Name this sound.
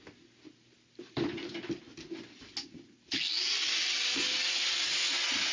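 angle grinder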